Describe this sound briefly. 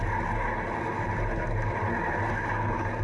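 Ride-on miniature railway train rolling along the track: a steady rumble of the cars' wheels on the rails that swells and fades unevenly.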